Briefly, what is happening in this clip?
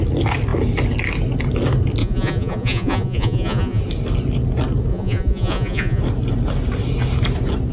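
Close-up crunching and chewing of loaded nachos: tortilla chips cracking between the teeth in many short crisp crunches over a steady low background noise.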